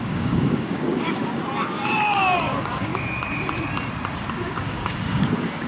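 Australian rules footballers shouting calls to each other across the field, one loud call about two seconds in, over a rough low rumble. Near the middle a brief steady high tone sounds, followed by a run of light, evenly spaced ticks.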